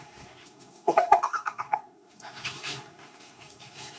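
Two dogs, a Siberian husky and a large white dog, play-wrestling. About half a second in, one gives a single rising whining call nearly a second long, followed by scuffling sounds of the play-fight.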